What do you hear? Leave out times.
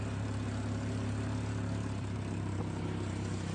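Steady drone of a vehicle's engine heard from aboard an open-sided vehicle.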